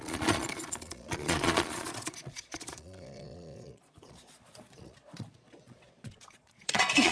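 Dry dog kibble rattling and shifting as a mug is scooped through a plastic storage tub of it, then a loud rush of kibble poured into a stainless steel dog bowl near the end.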